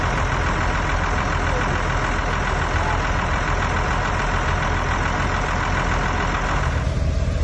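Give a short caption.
Vehicle engine running under a steady rushing noise.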